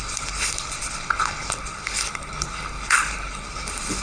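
Small plastic handling clicks from blood-collection gear, with one sharp click about three seconds in, over a low steady hum.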